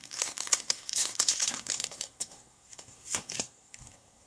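Foil Pokémon booster pack wrapper crinkling in the hands in a run of quick rustles, falling quiet near the end.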